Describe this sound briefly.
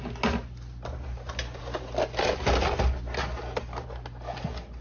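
Hard plastic clicks, taps and knocks as a toy remote-control pickup truck and its cardboard packaging are handled, lifted out and turned over, coming irregularly in clusters.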